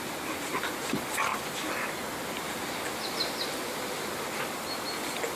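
Appenzeller Sennenhund and Entlebucher puppy play-fighting: faint scuffling and mouthing sounds, with a short dog vocalisation about a second in, over a steady hiss.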